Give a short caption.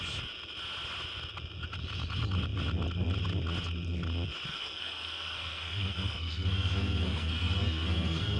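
Experimental musique concrète built from several tracks layered on tape, with no samples or effects. A dense texture of a steady high band over a low pulsing drone, with voice-like sounds mixed in, thinning out briefly a few times.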